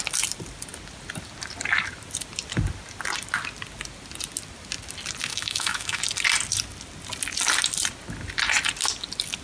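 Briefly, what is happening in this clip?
Hands squeezing and breaking apart a ball of water-soaked, mushy recycled soap scraps.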